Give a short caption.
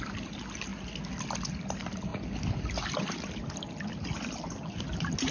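Small sea waves lapping and trickling among shoreline rocks, with many small irregular clicks and gurgles over a steady low rumble.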